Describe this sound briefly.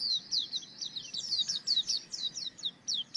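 Hume's white-eye (pleci auriventer) singing in rapid bursts of high, thin, downward-sweeping chirps, with short pauses between the runs.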